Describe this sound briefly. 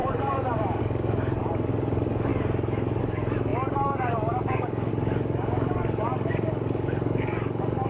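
A motor vehicle's engine runs steadily.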